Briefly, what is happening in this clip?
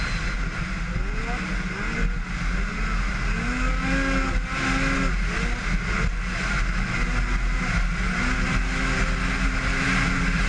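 Arctic Cat 8000 XF High Country Limited snowmobile, an 800cc two-stroke twin, running hard at speed.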